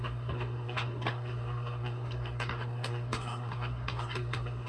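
Scattered light clicks and scrapes of bolts and metal hardware being fitted by hand into a steel workout bench frame, over a steady low hum.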